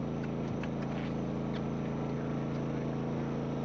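A steady motor drone from the bowfishing boat: an even, low hum of several pitches that never changes, with a few light clicks and taps over it.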